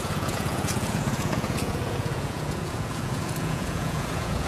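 A motor vehicle's engine running steadily, a low rumble, with a few faint clicks about one and two seconds in.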